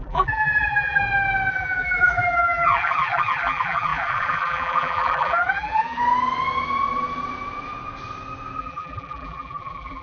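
Emergency vehicle siren: a slow falling wail, then a fast yelp for about three seconds, then a wail that rises and slowly falls away.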